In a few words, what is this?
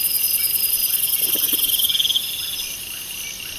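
insects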